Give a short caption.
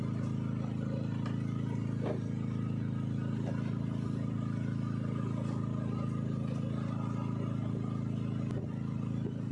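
An engine on the fishing boat running steadily, a constant low drone.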